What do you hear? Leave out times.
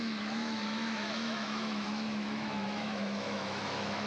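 Pro Stock pulling tractor's turbocharged diesel engine running flat out under load as it drags the sled: a loud, steady, high drone that holds one pitch with only a slight waver.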